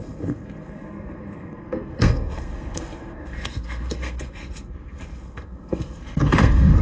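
Small household handling sounds: a refrigerator door shut with one sharp knock about one and a half seconds in, then light clicks and scuffs of feet stepping into sandals, growing into louder scuffing and knocking near the end.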